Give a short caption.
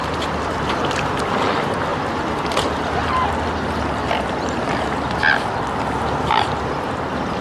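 Mute swans giving short, nasal calls, about half a dozen spread through.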